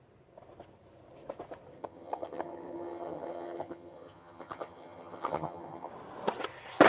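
Skateboard wheels rolling on concrete, growing louder as the board approaches, with scattered clicks. Near the end comes the sharp pop of the tail striking the ground for an ollie, the loudest sound, followed by several clattering impacts as the board and rider come down hard in a fall.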